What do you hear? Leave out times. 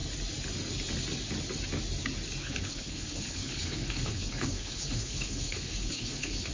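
A spoon stirring thick sauce in a ceramic bowl.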